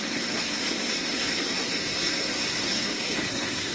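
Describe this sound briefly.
Metal lathe running while turning a 304 stainless steel shaft: a steady machine hum with a high thin whine that comes and goes.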